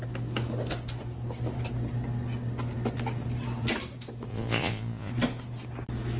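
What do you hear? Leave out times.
Flat pry bar levering wooden door casing off a door frame: scattered clicks, knocks, scrapes and cracks of metal on wood and nails giving way.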